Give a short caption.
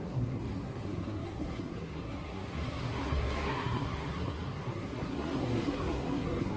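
Roadside street ambience.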